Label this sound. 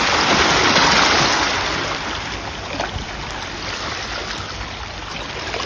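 sea waves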